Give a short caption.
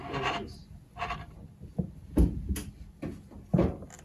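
Handling noise from a camera filter wheel assembly with its off-axis guider and camera attached: scattered clicks and knocks as it is turned over in the hands and set against the wooden bench.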